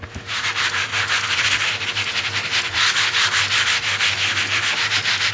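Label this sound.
baren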